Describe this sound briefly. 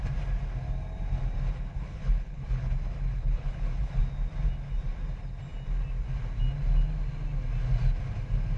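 Touring motorcycle riding at steady road speed, its engine and the wind on the microphone making a continuous low rumble, heard from on the bike.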